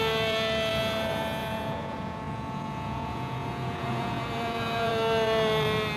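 An engine running with a steady drone, its pitch sagging slightly and rising again. It grows louder about three quarters of the way through.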